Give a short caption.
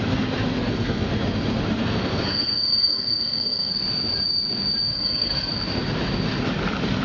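Freight train running, heard from on board: a continuous rumble of wheels and cars on the rails.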